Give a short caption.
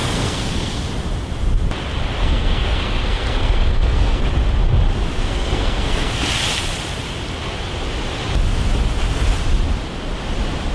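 Heavy hurricane swell breaking in repeated surges against a concrete sea wall, with churning white water washing between breakers.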